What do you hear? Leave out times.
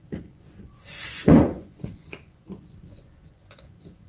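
Light metallic clicks and handling noise as small shims and parts are fitted onto a Ford 8N tractor governor's shaft by hand to set the bearing preload.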